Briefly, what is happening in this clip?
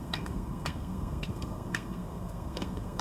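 Front-panel push buttons of a Nakamichi 1000ZXL cassette deck being pressed one after another while they are tested.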